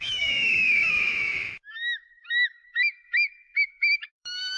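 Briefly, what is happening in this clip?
Bird-of-prey calls.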